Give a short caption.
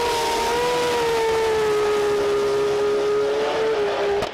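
Drag car's engine at full throttle on a pass, loud.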